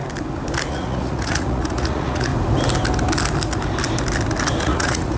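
A Rubik's cube being turned by hand, its layers giving irregular quick clicks, over a steady low rumble.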